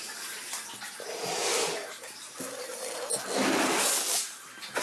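A person blowing up a balloon by mouth: two long breaths blown into it, the second one louder.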